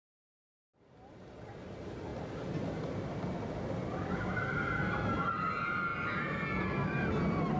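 Outdoor theme-park ambience at a roller coaster, fading in about a second in: a steady rushing wash with overlapping voices, some high and drawn out, growing over the second half.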